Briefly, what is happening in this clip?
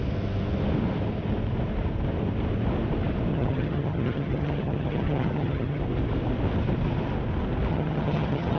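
Steady wind noise buffeting the microphone of a camera moving along a road, over an engine running underneath.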